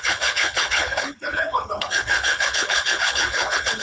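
A metal tube being filed: it is scraped back and forth quickly against a flat file, about six strokes a second. There is a brief pause about one and a half seconds in.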